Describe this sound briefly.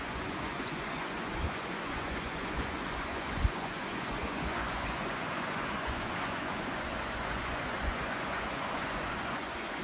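Creek water rushing steadily over rocks, with a few brief low bumps on the microphone.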